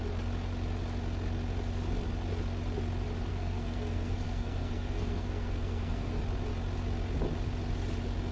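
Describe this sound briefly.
Tractor engine running steadily: a loud, even low drone with a constant hum over it, and a few brief knocks now and then.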